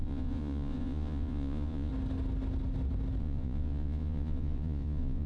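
Boat's outboard motor running at a steady speed, one unchanging hum under a loud, rough rush of wind and water noise.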